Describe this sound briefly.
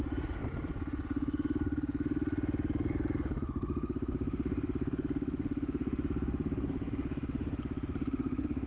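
Honda XL600R's single-cylinder four-stroke engine running under way, its revs rising and falling with the throttle.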